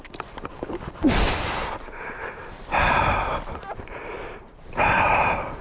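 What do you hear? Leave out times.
A man breathing hard close to the microphone.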